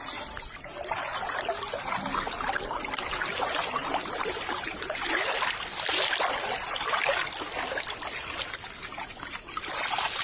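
River water sloshing and splashing around a person wading chest-deep and pushing a floating aluminium pot, with louder splashes about two-thirds of the way in. Near the end water pours and splashes as a plastic bottle trap is pulled out of the water.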